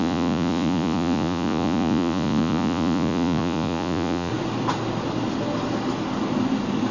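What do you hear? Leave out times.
Cabin noise of a Boeing 777-300ER taxiing after landing, heard from a window seat.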